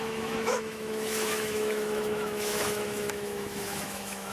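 Outboard motor of a racing riverboat running flat out as the boat speeds past, a steady drone that sinks slightly in pitch, with wind buffeting the microphone.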